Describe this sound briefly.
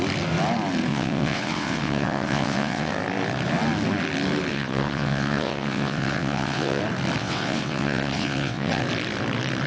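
Several motocross bikes racing, their engines revving up and down in overlapping rising and falling pitches as they accelerate and back off.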